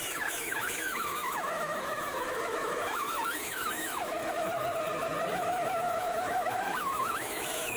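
Electric motor whine of an RC scale crawler, rising and falling in pitch with the throttle and held steady for about three seconds midway.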